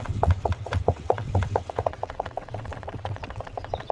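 Quick, uneven crackling and popping, several small pops a second, from the hot oiled metal stove top with a loaf of bread dough baking on it, over a steady low rumble.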